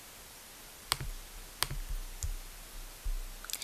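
Computer mouse clicking: two sharp clicks about a second apart, a little over a second in, then a fainter third click.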